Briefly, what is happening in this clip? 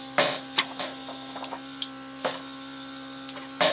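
Airbrush makeup compressor running with a steady hum, while the airbrush gives a faint hiss of air that comes and goes. Scattered sharp clicks and taps sound as the airbrush is handled.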